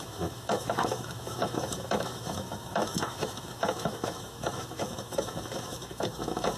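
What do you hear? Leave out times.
Irregular small metallic clicks and taps of a hand tool working the quarter-inch nuts that hold a TV's tuner assembly to the chassis.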